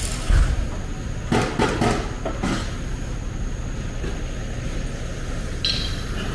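A dull thud, then a quick run of four sharp knocks, over a steady low rumble.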